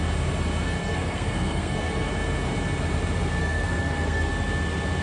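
Uber Boat river bus under way at cruising speed: a loud, steady engine drone with the rush of water and wind, and a thin steady whine above it.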